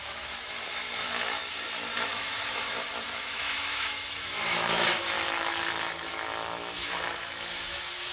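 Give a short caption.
Electric radio-controlled Henseleit TDR helicopter flying: its main rotor and brushless motor drone in several stacked tones that swell and bend up and down in pitch as it sweeps past and turns.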